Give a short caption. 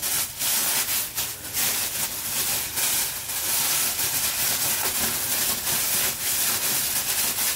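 Thin disposable plastic gloves crinkling and rustling in irregular crackles as they are pulled onto the hands.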